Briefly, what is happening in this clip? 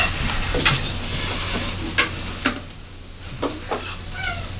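Meeting-room background noise.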